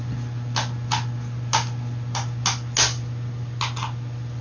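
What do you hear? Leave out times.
Irregular small clicks and taps of a screwdriver and loose parts against a laptop's opened plastic case and internal parts as it is taken apart, over a faint steady low hum.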